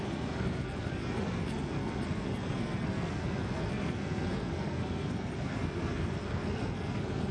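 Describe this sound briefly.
Steady low rumble of airliner cabin noise in flight, the engines and rushing air heard from inside the passenger cabin.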